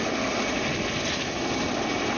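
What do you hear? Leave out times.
Mil Mi-2 helicopter hovering low and flying with its twin turboshaft engines running: steady rotor noise with a fixed high whine.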